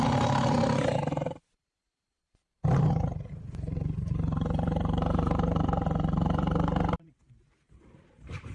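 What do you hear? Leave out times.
Big cats, a lion and a tiger, roaring.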